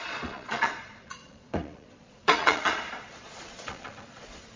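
Dishes and kitchenware being handled and set down while unpacking: a run of clinks and knocks in the first three seconds, then quieter handling.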